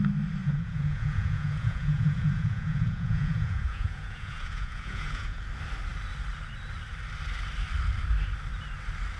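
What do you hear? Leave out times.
Wind buffeting a pole-mounted action camera's microphone during a fast ski run, a heavy uneven rumble, with a steady hiss of skis sliding and carving on groomed snow.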